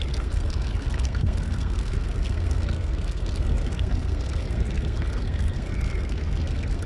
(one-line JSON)
{"title": "river Mura, near Trate - tiny stream, fern seeds ...", "date": "2015-06-20 10:55:00", "description": "several tiny streams of water flows into the river through undergrowth with beautiful fern (summer solstice time), miniature curved sand dunes allover", "latitude": "46.70", "longitude": "15.78", "altitude": "239", "timezone": "Europe/Ljubljana"}